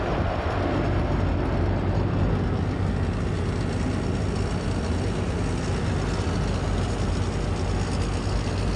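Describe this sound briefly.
Carrier Gemini heat pump outdoor unit running with a steady hum and whoosh from the compressor and fan, its outdoor coil heavily iced up.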